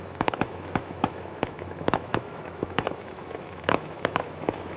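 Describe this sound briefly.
Fireworks display.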